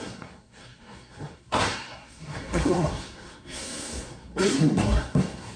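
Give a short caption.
Two men wrestling on a carpeted floor: heavy breathing, snorts and grunts of exertion.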